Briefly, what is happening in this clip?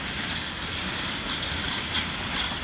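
Freight cars rolling past on steel wheels: a steady rushing rumble with a steady high-pitched whine over it and many small clicks and clacks from the wheels on the rails.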